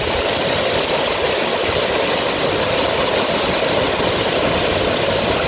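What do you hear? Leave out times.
Shallow mountain stream flowing over rocks and pebbles, a steady rush of water.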